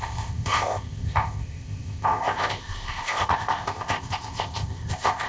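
Kitchen handling noises: a scatter of light clicks, taps and short rustles as containers and utensils are picked up and moved on the counter, over a steady low background hum.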